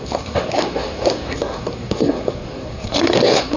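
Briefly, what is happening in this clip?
Close-up chewing of crunchy raw vegetables.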